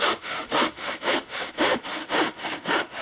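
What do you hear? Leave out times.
Hand saw cutting through wood in quick, even back-and-forth strokes.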